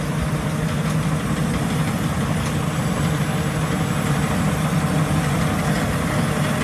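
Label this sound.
combine harvester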